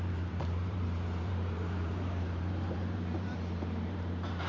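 A steady, low engine hum, with one sharp click about half a second in and a rise of hiss near the end.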